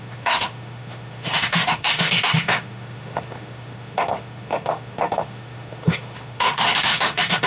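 Computer keyboard typing: a quick run of keystrokes about one and a half seconds in, a few single clicks, then another run of keystrokes near the end.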